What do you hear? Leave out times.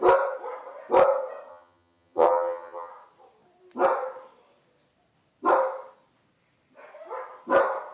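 A dog barking.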